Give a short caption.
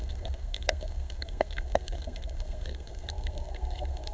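Underwater reef ambience picked up by a submerged camera: a steady low water rumble with scattered crackling clicks throughout.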